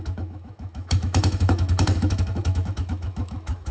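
Royal Enfield Bullet 350's single-cylinder engine running with its silencer removed, open exhaust, giving a loud, rapid beat of exhaust pulses. The engine dips about a second in, then picks up again with a blip of the throttle.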